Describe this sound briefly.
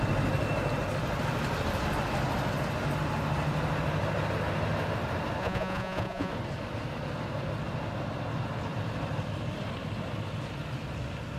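Scania R500 V8 diesel truck with a three-way exhaust driving past.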